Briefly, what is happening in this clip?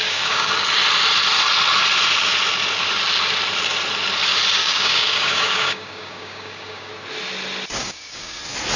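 Planer-blade steel being ground on a running belt grinder.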